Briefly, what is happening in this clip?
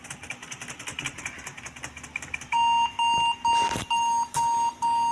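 HP laptop's system speaker beeping at startup.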